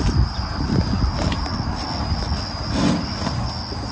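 American bison grazing close by, tearing off and chewing grass in short, irregular crunches.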